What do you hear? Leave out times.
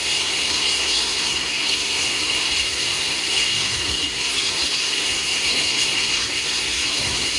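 Steady machinery noise: a continuous hiss with a high, unchanging whine, and uneven low rumbling underneath.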